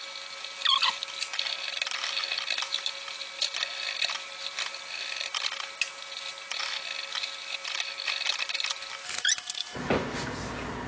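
Small sharp clicks and scratches of stepper-motor wires being worked into a circuit board's screw terminal block and tightened with a small screwdriver, over a faint steady tone. The loudest click comes about half a second in. About nine and a half seconds in it gives way to quieter steady room noise.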